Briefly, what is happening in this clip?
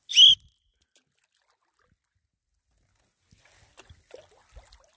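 Canoe being paddled on calm water.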